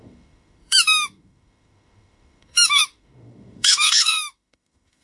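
Squeaky plush chick toy being squeezed, giving short high-pitched squeaks that fall in pitch: one about a second in, a quick pair near three seconds, a longer run of squeaks around four seconds, and another at the very end.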